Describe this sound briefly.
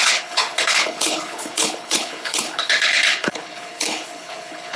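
Pneumatic brad nailer driving brads into pine boards, in several short bursts of rapid snaps, with boards being handled between the bursts.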